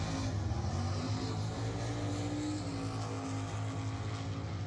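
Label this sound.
race car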